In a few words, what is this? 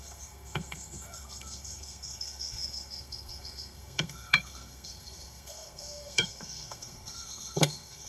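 wok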